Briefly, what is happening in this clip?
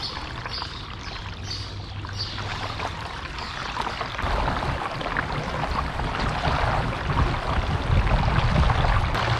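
Water sloshing and trickling against a kayak's hull as it is paddled, with small splashes from the paddle strokes.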